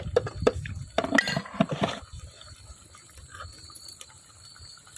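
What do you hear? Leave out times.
Potato curry in a clay pot over a wood fire.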